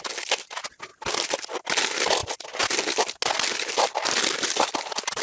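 Thin plastic parts bags crinkling and being torn open, with small plastic clip bricks rattling as they are tipped into bowls: an irregular run of crackles and sharp clicks.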